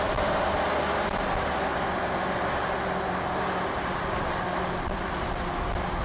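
Diesel engine of a 1983 International S-Line SF2670 truck running hard under load while pulling the sled on a pull track, a steady heavy drone that eases slowly in loudness.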